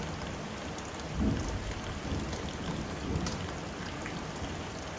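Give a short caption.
Chopped onion and garlic sizzling in hot oil in a nonstick wok, a steady crackling hiss, with a few dull knocks from a slotted spoon stirring against the pan.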